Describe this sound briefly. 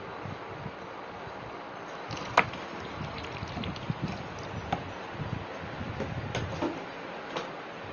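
Thick, soapy liquid being stirred and worked in a large mixing bowl.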